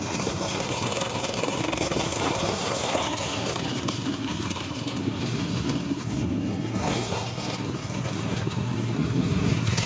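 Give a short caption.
Petrol-engined vibratory plate compactor running steadily while it is pushed over loose sand to compact it. Its small single-cylinder engine drives the vibrating plate.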